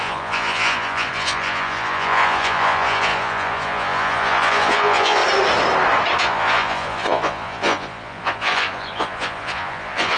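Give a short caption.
Metal clinks and knocks of a steel towbar being handled and lined up under a car's rear chassis.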